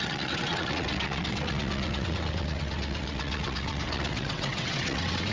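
Off-road vehicle's engine running under load as it crawls up a rock ledge, revs rising near the end.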